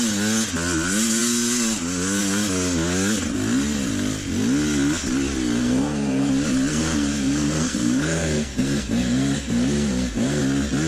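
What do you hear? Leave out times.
Beta dirt bike engine revving up and down under the throttle.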